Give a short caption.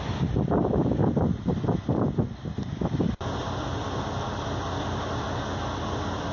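Outdoor background noise.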